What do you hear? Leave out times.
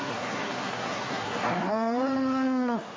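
Holstein dairy cows mooing.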